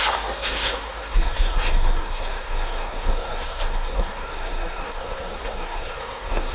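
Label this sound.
cat chewing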